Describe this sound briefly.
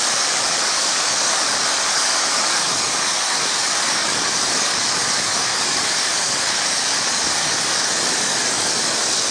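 Bulleid Merchant Navy class steam locomotive 35028 Clan Line blowing off steam in a loud, steady hiss.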